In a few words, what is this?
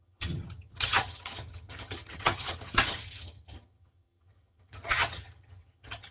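card pack wrapper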